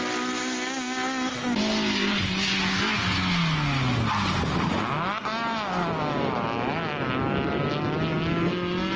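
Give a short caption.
Rally cars, among them Peugeot 206s, driven hard one after another, their engines revving high with the pitch climbing and dropping at each gear change and lift. The sound jumps abruptly from one car's pass to the next several times.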